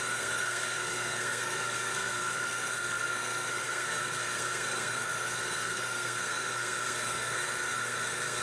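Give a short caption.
Metal lathe turning a stainless steel bar down to diameter: the tool cuts steadily with a constant high whine from the spinning spindle and cut.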